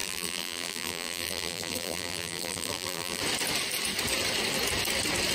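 Model railway goods train of coal wagons rolling along the track, its small metal wheels giving a steady running noise with faint irregular clicks.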